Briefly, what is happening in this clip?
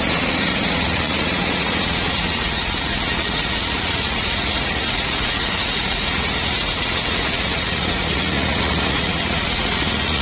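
Homemade band sawmill running steadily as its blade rips lengthwise through a long log slab.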